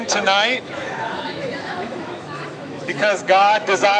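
A man preaching loudly into a microphone, with a pause of about two seconds in the middle filled by quieter street chatter.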